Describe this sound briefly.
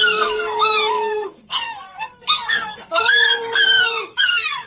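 Two chihuahuas howling in high, wavering cries, joined by people holding long, steady howls. The howling comes in four long runs with short breaks between.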